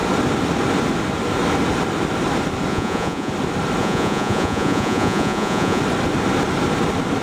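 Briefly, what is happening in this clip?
Cockpit noise of a Cessna Citation Encore's twin turbofan jet taking off.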